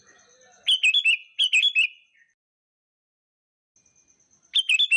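Sooty-headed bulbul calls: two short, bubbly phrases of quick up-and-down notes about a second in, then a third phrase near the end. This is a kutilang lure call, meant to get other bulbuls calling back.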